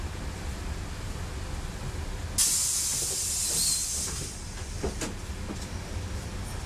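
Scania city bus engine running with a steady low rumble heard from inside the cabin. About two and a half seconds in comes a sudden loud hiss of compressed air from the bus's air system, lasting about two seconds, as the bus pulls away from the stop.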